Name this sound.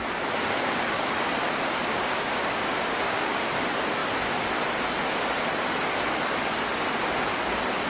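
river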